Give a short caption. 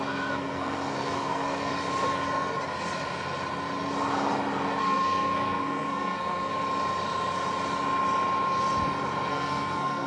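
John Deere 230C LC excavator's diesel engine running while it digs, with a steady high whine throughout.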